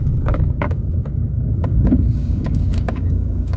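Car driving, heard from inside the cabin: a steady low engine and road rumble, with scattered light clicks and rattles.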